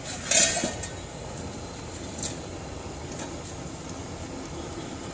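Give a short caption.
A few light clinks and knocks of large aluminium pots and bowls being handled.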